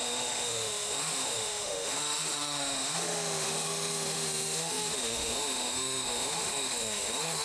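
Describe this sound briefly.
A motor-driven power tool or small engine running continuously.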